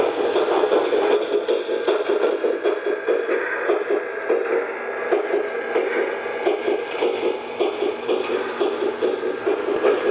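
Lionel O-gauge Union Pacific Big Boy 4-8-8-4 model steam locomotive running on three-rail track, its onboard sound system playing a rapid, steady steam chuff along with the model's running noise.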